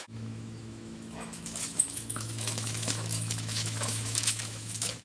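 A large black dog moving about on a paved driveway, with scattered light clicks over a steady low hum.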